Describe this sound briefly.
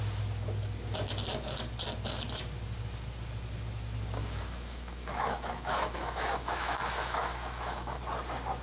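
Pencil scratching and rubbing along paper as the outline of a metal seat frame is traced onto a template, with a few sharp light knocks in between.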